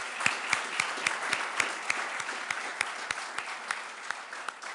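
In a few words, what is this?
applause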